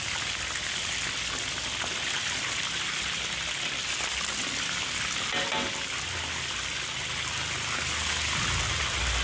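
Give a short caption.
Chicken thighs deep-frying in hot oil in a wok: a steady, even sizzle.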